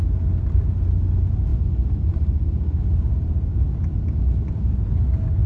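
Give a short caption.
Cabin noise of a Boeing 777-300ER rolling on the runway, heard from a window seat over the wing: a deep rumble from its GE90-115B engines and wheels that grows steadily louder, with a faint steady whine above it.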